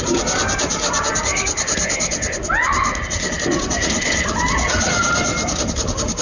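Pencil rubbing and scratching on drawing paper in quick short strokes while shading and working curly hair.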